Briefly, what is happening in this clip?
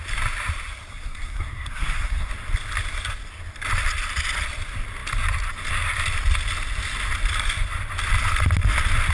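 Skis scraping and hissing across firm, chopped-up snow through a series of turns, the sound swelling and fading with each turn, with wind rumbling on the microphone.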